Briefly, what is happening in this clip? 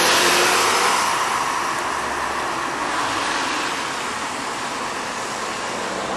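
Road vehicles passing close by one after another, each swelling and fading with a falling pitch as it goes past.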